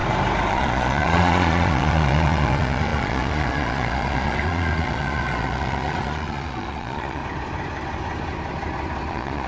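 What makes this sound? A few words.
truck engine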